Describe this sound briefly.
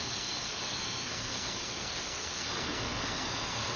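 Loud, steady industrial din of heavy machinery in a steel plate shop: a constant rushing noise with a low hum underneath and no distinct single events.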